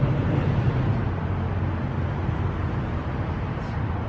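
Steady outdoor background noise with a low hum, like road traffic going by.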